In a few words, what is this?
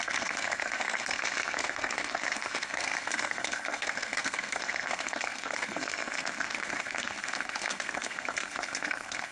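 applause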